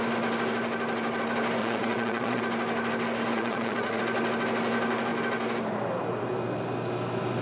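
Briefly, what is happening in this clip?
Giddings & Lewis milling machine under power feed, a steady mechanical whine with a constant hum beneath, moving the head across the face while the dial indicator checks flatness.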